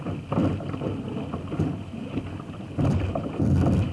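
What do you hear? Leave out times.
Water rushing and splashing against the hull of a small sailing dinghy moving fast, heard close to the bow, with irregular louder surges as it meets waves.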